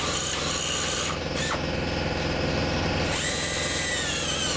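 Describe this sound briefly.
Hand-held drill boring out a steel rivet in a rifle's rear trunnion, the bit squealing at a high, wavering pitch.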